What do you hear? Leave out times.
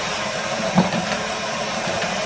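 Hand-held electric mixer running steadily, its beaters whisking a thin Yorkshire pudding batter, with a few sharp knocks.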